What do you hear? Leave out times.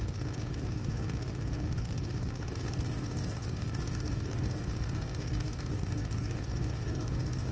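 Airplane engine idling steadily, heard from inside the cockpit.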